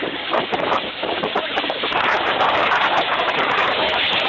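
Speedboat under way: its engine and the rush of wind and water make a loud, steady noise.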